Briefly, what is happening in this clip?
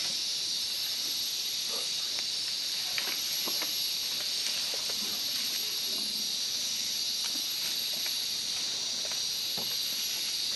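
Steady, high-pitched hissing drone of a tropical rainforest insect chorus.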